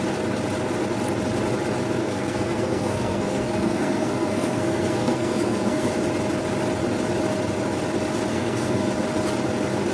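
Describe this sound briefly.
Metal spatulas scraping and spreading ice cream mixture across a frozen rolled-ice-cream plate, over a steady machine hum with a constant tone.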